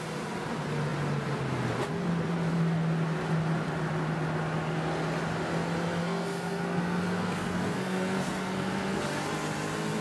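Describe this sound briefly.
Turbocharged Toyota twin-cam engine pulling hard on a race track, heard from inside the cabin over a steady rush of wind and road noise.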